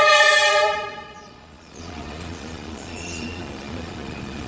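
Horn of the approaching D19E-903 diesel-electric locomotive: one loud blast, a chord of several tones, about a second long. After it fades, the low rumble of the oncoming train grows steadily louder.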